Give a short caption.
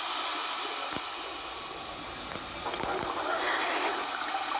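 Running water: a steady rushing hiss that starts abruptly.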